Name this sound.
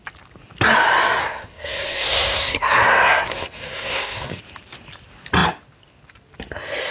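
breathing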